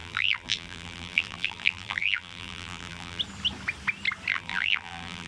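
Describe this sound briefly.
Cucak koreng songbird singing: fast runs of short, high chirping notes strung into repeated phrases with brief pauses between them.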